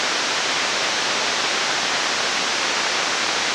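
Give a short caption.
Staged-combustion liquid-propellant rocket engine of about 9 tonnes thrust firing on a test stand.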